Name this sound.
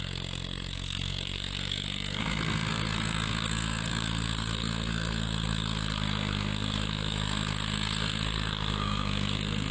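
vehicle engine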